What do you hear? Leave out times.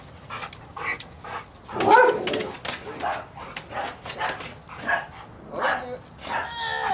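A dog whimpering and yipping in short, excited calls while it tugs at a fishing line.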